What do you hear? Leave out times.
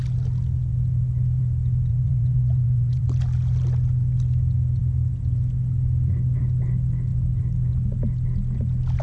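A steady low drone runs throughout.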